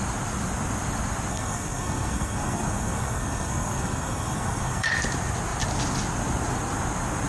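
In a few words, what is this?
kubb baton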